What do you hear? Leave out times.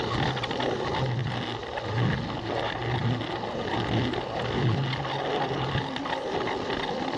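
A Plarail battery-powered toy train's small electric motor and gearbox running steadily as its plastic wheels roll along plastic track, heard up close from the camera riding on the train, with a low hum that comes and goes and occasional short clicks.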